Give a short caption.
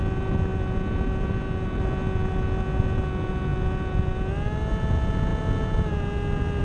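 Zagi v4 flying wing's motor and propeller heard from its onboard camera.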